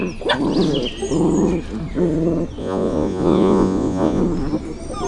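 Small puppy growling and yapping in a string of short calls while it tugs at a slipper in play.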